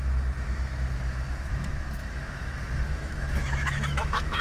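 Land Rover Defender engine running with a steady low drone as the vehicle drives slowly along a rough off-road track, with a quick run of short sharp clatters near the end.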